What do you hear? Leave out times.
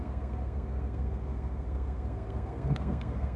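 A 312 Y-block V8 in a 1957 Ford Thunderbird idling steadily, a low even hum.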